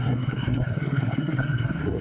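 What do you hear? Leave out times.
Motorcycle engine running steadily while being ridden.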